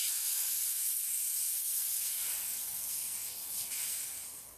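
High-pressure air hissing through the fill hose from a diving cylinder into a PCP air rifle's fill probe. The hiss starts suddenly at full strength, holds steady, and dies away over the last second.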